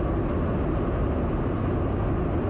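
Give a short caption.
Steady in-flight noise inside a KC-135 Stratotanker's boom operator pod: engine drone and airflow with a faint steady hum.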